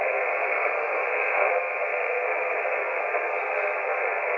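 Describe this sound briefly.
Steady static hiss from a CB radio receiver's speaker, with no voice coming through, in the narrow muffled range of radio audio.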